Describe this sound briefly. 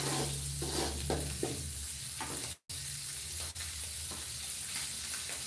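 Red spice paste sizzling as it fries in oil in a metal wok, with a steady hiss.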